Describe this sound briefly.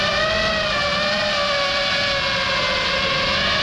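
FPV quadcopter's brushless motors and propellers whining, the pitch drifting up and down with the throttle, with wind rushing over the onboard microphone.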